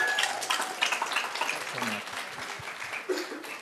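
Audience applauding, the clapping dying away over a few seconds.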